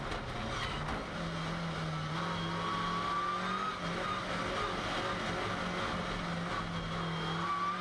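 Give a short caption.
Ford Cortina's engine at speed, heard from inside the cabin. The engine note rises and falls repeatedly.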